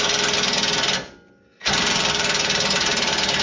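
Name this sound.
impact wrench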